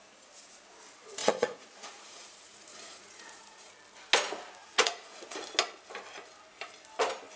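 A nonstick frying pan clattering and scraping against a flat tawa griddle several times as an omelette is turned out onto it: one knock about one and a half seconds in, a cluster of knocks in the middle, and two more near the end. A faint sizzle from the hot griddle runs under them.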